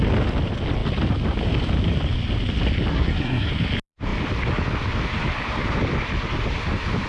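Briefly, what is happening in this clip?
Wind buffeting a bike-mounted action camera's microphone over the rolling noise of mountain bike tyres on a gravel road.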